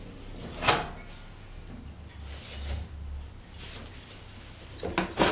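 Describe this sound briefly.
Wood-burning stove being loaded.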